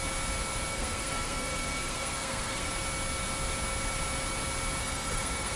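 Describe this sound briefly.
Binaural-beat sine-wave tones, several pure pitches held perfectly steady, layered over a constant even hiss of noise.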